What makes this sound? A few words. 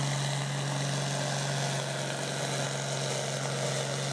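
tractor engine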